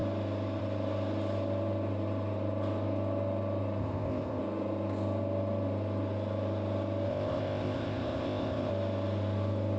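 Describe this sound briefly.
CNC lathe running: steady hum of the spindle drive while a grooving tool cuts into a spinning metal bar.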